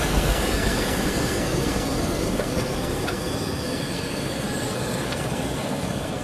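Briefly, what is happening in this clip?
Air ambulance helicopter's turbines and rotor winding down just after landing: a steady rush with whines that slowly fall in pitch, fading gradually.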